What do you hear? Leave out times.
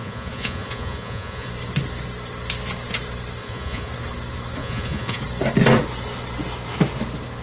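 Kitchen scissors snipping raw bacon into small pieces, heard as scattered soft clicks.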